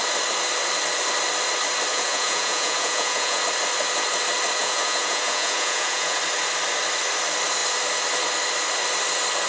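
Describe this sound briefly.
LPKF Protomat S62 PCB milling machine isolation-milling copper traces with a 90-degree-tip engraving bit: a steady high spindle whine of several held tones over a constant airy rush.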